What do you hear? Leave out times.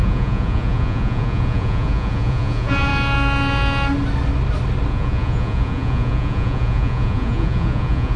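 Steady low rumble of a semi truck's diesel engine idling, heard from inside the cab.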